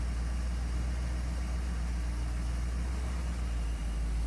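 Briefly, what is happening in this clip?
Newly installed engine in a lifted 4x4 trail rig, running steadily at its first start.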